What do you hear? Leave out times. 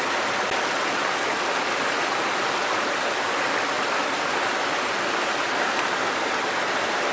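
Small waterfall: a thin curtain of water falling onto rocks and splashing into a pool, a steady, unchanging rush and splash.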